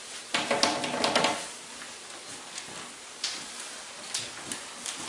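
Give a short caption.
Scattered knocks, clicks and clatters of someone tidying a kitchen: household items being handled and set down.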